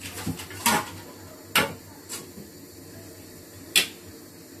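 Wooden spoon knocking against the rim of a small nonstick saucepan: a few sharp knocks, the loudest about a second in, just before two seconds and at four seconds, with softer taps between.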